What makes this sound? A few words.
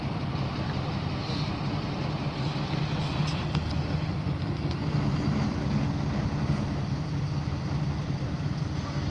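diesel engine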